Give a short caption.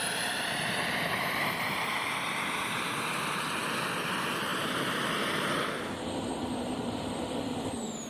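Model jet turbine (JetMunt VT80) running with a loud rushing noise and a high whine.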